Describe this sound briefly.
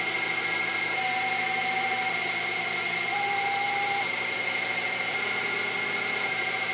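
Sherline CNC milling machine cutting a Delrin rod on its rotary fourth axis.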